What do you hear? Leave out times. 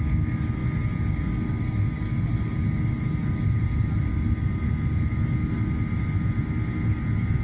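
Boeing 737-800's CFM56-7B turbofan engines heard inside the passenger cabin during the climb.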